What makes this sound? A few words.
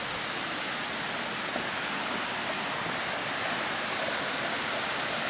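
stream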